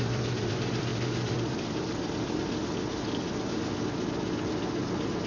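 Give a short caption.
LG mega-capacity top-load washing machine filling, played sped up.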